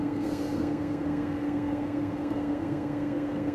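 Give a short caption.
A steady electrical hum at one low pitch over a light hiss, from the radio test bench.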